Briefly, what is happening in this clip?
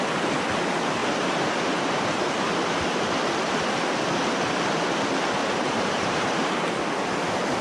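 Steady rushing hiss of a creek running over rocks, even and unbroken, with no distinct splashes or knocks.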